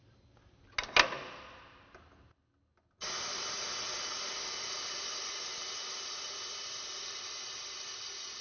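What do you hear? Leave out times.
Handling clunks and a sharp knock as the suspension tools are set under the tire.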